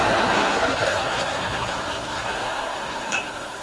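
Studio audience laughing, the laughter dying away over a few seconds. A short click comes near the end.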